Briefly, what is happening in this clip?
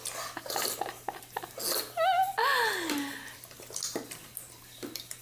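A boy lapping and slurping water from a bowl with his mouth, the way a dog drinks: a run of small wet clicks and sips.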